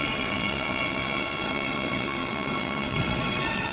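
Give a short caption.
A train running past, its wheels squealing on the rails with several steady high-pitched tones over the rumble of the running gear.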